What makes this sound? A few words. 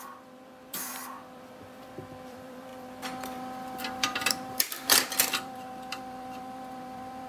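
MIG welder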